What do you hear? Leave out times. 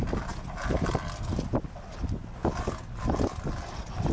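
Wind buffeting the microphone and the Folkboat's mainsail flapping and rustling in irregular bursts as it is hoisted, with the small outboard motor running underneath.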